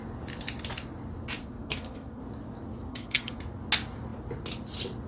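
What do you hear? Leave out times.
Scattered clicks and knocks of a hand angle grinder being taken apart with a screwdriver: the housing and metal parts tapping and clacking as they are handled.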